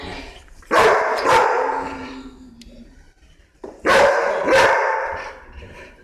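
A collie barking in two quick double barks about three seconds apart, with a short whine between them: demand barking for a ball.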